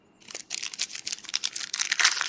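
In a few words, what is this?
card pack wrapper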